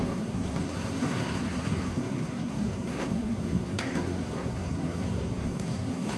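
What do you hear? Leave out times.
Water sloshing, splashing and pouring as napa cabbage leaves are washed by hand in a basin of water, blanched greens are lifted out of hot water with a wire strainer, and freshwater snails are poured from a bag into water, with several short louder splashes. A steady low hum runs underneath.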